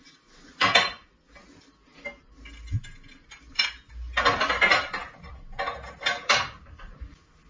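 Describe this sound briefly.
Metal clanks and rattles as aluminium fence rails are handled and set against a bandsaw's metal table.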